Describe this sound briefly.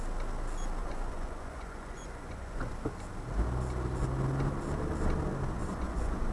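Car driving on city streets: steady road and engine noise.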